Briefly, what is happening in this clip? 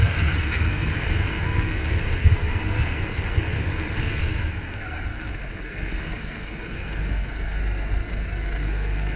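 Go-kart engine heard from the kart's own onboard camera at racing speed, its pitch rising and falling as the kart speeds up and slows through the corners, over a steady rush of wind and tyre noise.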